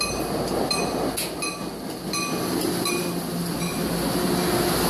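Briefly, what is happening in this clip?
MBTA commuter train, cab car leading and F40PHM-2C diesel locomotive pushing, pulling into a station.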